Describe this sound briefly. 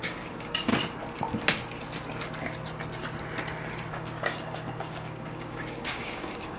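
Pit bull eating from a metal plate: scattered clinks and scrapes of the plate as it licks and chews.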